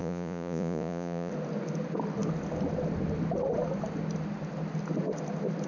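Muffled underwater ambience, a steady hiss, with a few short bubbling gurgles about one and a half, three, and five seconds in.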